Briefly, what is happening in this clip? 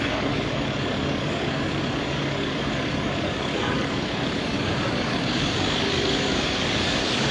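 City street ambience: a steady low hum of traffic and trams beside the pavement.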